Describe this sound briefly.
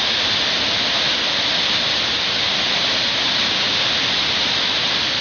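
Whitewater pouring over The Sinks waterfall on the Little River: a loud, steady rush of churning water.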